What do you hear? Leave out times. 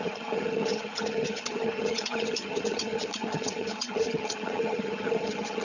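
Chef's knife thinly slicing a head of green cabbage on a plastic cutting board.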